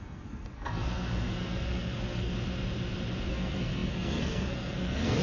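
FPV drone's brushless motors spinning up to a steady idle whine about half a second in, then rising sharply in pitch near the end as the throttle is pushed up for takeoff.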